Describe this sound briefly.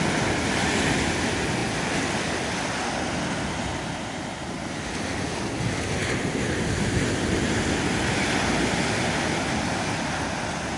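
Ocean surf breaking and washing up a sandy beach, a steady rushing wash that swells and eases with each incoming wave.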